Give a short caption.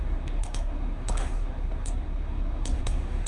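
Computer keyboard keys clicking in irregular runs, a few at a time, over a steady low hum.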